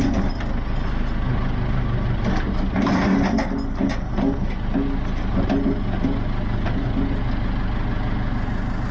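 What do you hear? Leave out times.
Backhoe engine running steadily.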